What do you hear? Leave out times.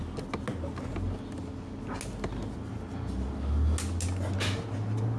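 Nylon zip-tie tails being snipped off with side cutters: several sharp snips and clicks spread through, with quieter handling of wires and plastic between them.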